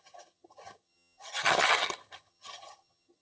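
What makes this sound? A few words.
balloon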